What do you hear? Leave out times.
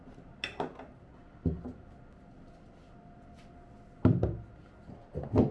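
Several knocks and thuds of things being set down and arranged on a wooden desk, including a laptop being slotted into a bamboo laptop stand.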